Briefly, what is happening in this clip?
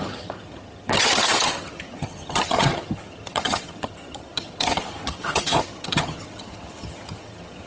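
Brown kraft paper bag being handled and crumpled.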